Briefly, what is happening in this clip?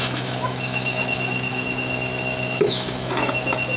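Insects chirping.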